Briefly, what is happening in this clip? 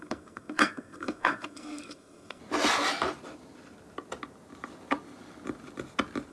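Small, sharp clicks and taps of a Nikon Z50's rear panel and flip-down screen being handled and pressed into place, scattered irregularly.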